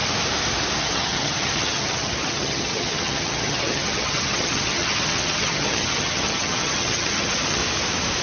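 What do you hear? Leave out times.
Mantayupan Falls, a tall waterfall, pouring into its pool: a steady, even rush of falling water.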